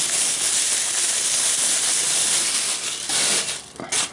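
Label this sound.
plastic bag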